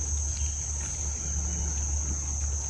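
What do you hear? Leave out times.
Steady high-pitched insect chorus in grassy pasture over a faint low rumble.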